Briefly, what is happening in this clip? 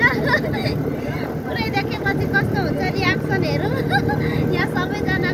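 Auto-rickshaw engine running steadily.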